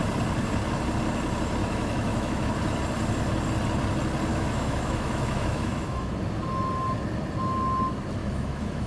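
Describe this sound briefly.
Peterbilt 310 garbage truck's diesel engine idling.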